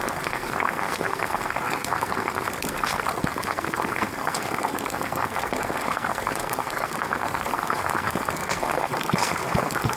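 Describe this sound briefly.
A pot of potato-and-cauliflower curry boiling hard, a steady crackle of bubbling.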